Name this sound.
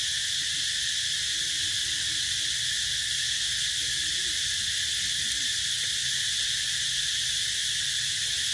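insects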